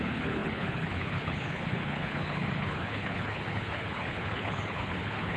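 Steady rain falling on shrubs and waterlogged paths, an even hiss that does not let up.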